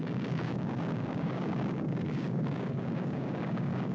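Steady, deep rumbling roar of an atomic bomb blast, the long rumble that follows the explosion.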